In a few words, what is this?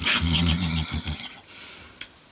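human voice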